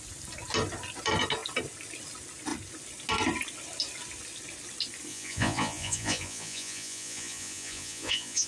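Bean and gram-flour fritters deep-frying in a pan of oil, a steady faint sizzle, with several sharp clinks and short clatters from a metal mesh skimmer against the pan, the loudest about three seconds in.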